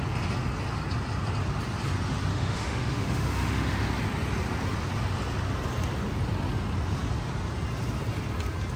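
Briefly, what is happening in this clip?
Road traffic: a steady low rumble of passing cars and trucks.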